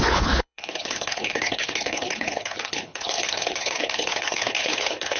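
A falling howl-like vocal glide cuts off abruptly. It is followed by a fast, steady run of rattling clicks from a small cat toy, which breaks off briefly about three seconds in.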